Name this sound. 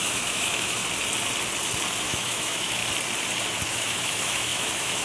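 rain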